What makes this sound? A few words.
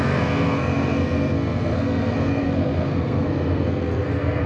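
power boat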